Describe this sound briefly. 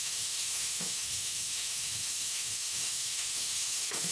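Marinated chicken drumsticks sizzling on a hot ridged grill pan, a steady hiss that swells louder.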